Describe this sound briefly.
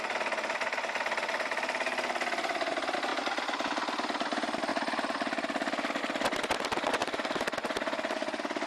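2010 Honda CRF250R's single-cylinder four-stroke engine running steadily with a rapid, even firing beat.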